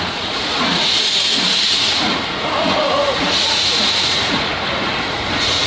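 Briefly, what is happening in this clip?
Steam locomotive pulling a heritage train away from a station.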